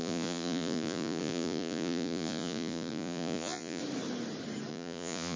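Enduro motocross bikes riding past one after another, their engines revving and accelerating, the pitch rising and falling as each goes by; one bike revs sharply up a little before three and a half seconds in.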